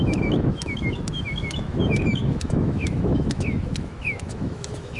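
Birds chirping in quick, short repeated calls. Under them, a jump rope ticks against the court roughly twice a second, and a low, uneven rumble sits underneath.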